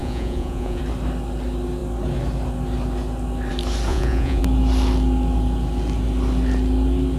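Steady low rumble and engine hum of a moving vehicle heard from inside, growing louder about halfway through and easing off shortly before the end.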